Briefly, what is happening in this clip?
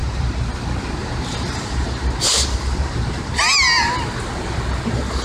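Boat motor running low and steady over the rush of a fast river current.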